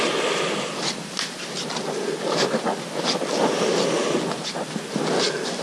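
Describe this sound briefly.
Footsteps and rustling of people hiking along a muddy, leaf-covered forest trail: an uneven run of soft steps, scuffs and small knocks, with no steady beat.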